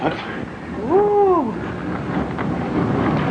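Carriage of the Bavarian Zugspitze cog railway running, a steady rumble with faint rattles. About half a second in, a woman's voice gives one drawn-out wordless "ooh" that rises and then falls in pitch.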